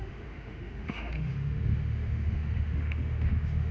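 Pontoon ferry's outboard motor running at low speed with a steady low hum, growing louder about one and a half seconds in as the boat manoeuvres to dock.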